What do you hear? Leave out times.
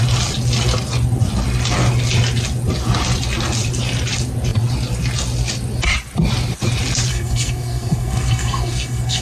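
A hand squeezing and kneading soft tamale masa mixed with chopped vegetables in a stainless steel bowl: faint, irregular wet squishing over a low steady hum.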